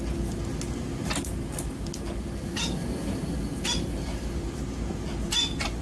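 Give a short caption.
Irregular light clicks and taps of Society finches pecking seeds from a tiny cup and stepping and pecking on a miniature plastic keyboard, over a steady low hum.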